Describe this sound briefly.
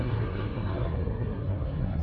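Boeing C-17A Globemaster III's four Pratt & Whitney F117 turbofans at climb power as the jet flies past and away.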